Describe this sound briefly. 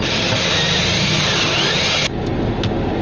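Cordless drill boring holes through a wooden wall panel, the motor whining as the bit cuts into the wood.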